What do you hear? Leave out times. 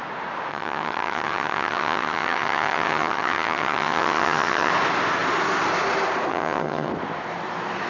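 Road traffic passing on a busy avenue.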